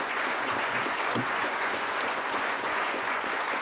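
A large seated audience applauding steadily, a dense patter of many hands clapping.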